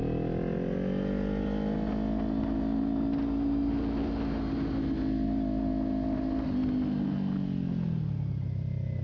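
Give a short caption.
2020 Kawasaki Ninja 400's parallel-twin engine heard from on board while lapping a tight track, its revs rising and falling again and again through the corners.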